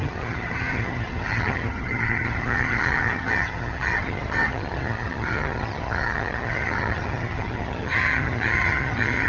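Crows cawing again and again, with a run of louder caws about seven and a half seconds in, over a steady low rumble.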